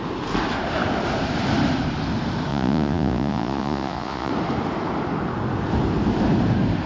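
Rough sea surf breaking on a pebble beach: waves crash and wash up the shingle, surging louder every second or two. The sea is running a little stormy.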